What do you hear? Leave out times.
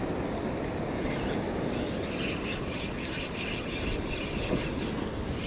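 Wind on the microphone and surf, with several spells of a spinning reel being cranked as line is wound in, a fast fine whirring rattle.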